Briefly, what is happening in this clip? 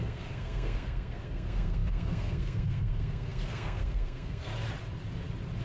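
Heavy cloudburst rain hitting a car's windshield and body at expressway speed, heard from inside the cabin over a steady low road and wind rumble.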